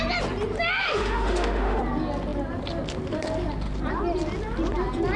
København, Denmark - Children playing football
Into a small street corner, some children playing football. They are happy and make a lot of noise !
16 April 2019